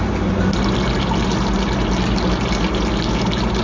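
Pot of banga (palm-nut) soup cooking uncovered, bubbling and spattering with many small pops, which come thicker after about the first second, over a steady low hum.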